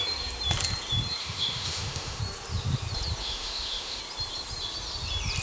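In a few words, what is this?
birds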